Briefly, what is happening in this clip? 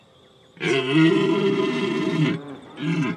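A large animal calling.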